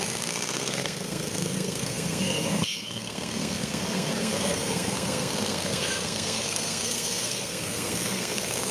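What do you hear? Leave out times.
Busy city street traffic: the engines of cars, jeepneys and motorcycles running close by, a steady dense rumble with no single standout event.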